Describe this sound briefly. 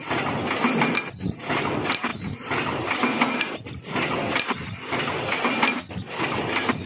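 Automatic mask welding machine with feeder and stacking conveyor running.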